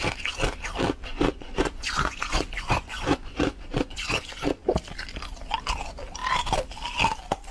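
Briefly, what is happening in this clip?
Frozen milk ice being bitten and chewed close to the microphones: a dense, steady run of loud crunches.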